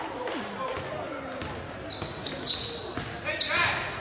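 Live basketball game in a gym: a basketball bouncing on the hardwood floor, with the echoing murmur of spectators' voices and a few high sneaker squeaks late on.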